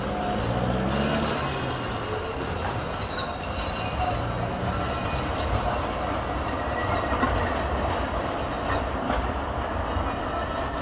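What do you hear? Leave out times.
Electric street trams running on city track.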